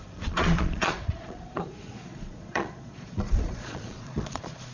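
Handling noise of a phone camera being gripped and moved: a string of knocks and rubbing clicks, the loudest a thump about half a second in.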